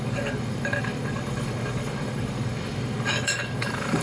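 Metal drawer pulls clinking against a marble slab: a quick cluster of sharp clicks about three and a half seconds in, over a steady low hum.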